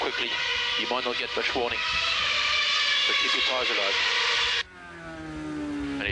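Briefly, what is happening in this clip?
Formula 1 team radio: a race engineer's voice over the radio link, above the onboard sound of a Red Bull RB9's 2.4-litre V8 running at high revs.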